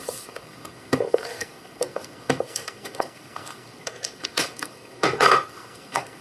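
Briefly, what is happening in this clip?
Cardstock being handled on a tabletop while gluing: scattered paper rustles, slides and light taps.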